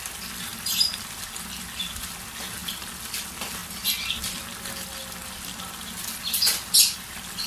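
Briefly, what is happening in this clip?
Pork menudo in thick tomato sauce simmering in a frying pan.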